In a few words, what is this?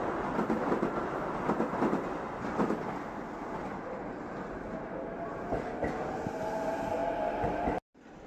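train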